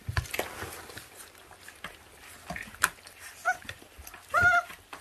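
Twenty-four-day-old puppies gnawing and tearing at raw meat and rib cartilage, with scattered soft chewing clicks. A puppy gives two short high whines near the end, the second a little longer.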